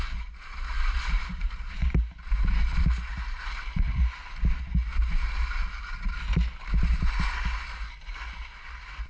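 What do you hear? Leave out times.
Skis scraping and hissing over snow in repeated turns.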